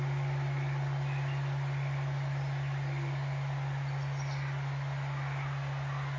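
Long low hum of a large Buddhist temple bell (bonshō) dying away slowly after a strike, with a fainter higher tone fading out. Faint bird chirps are heard over it.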